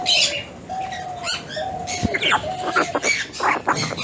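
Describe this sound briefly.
Parrots in an aviary calling, with high chirps and squawks and wings flapping.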